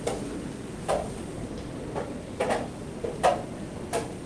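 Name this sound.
chess pieces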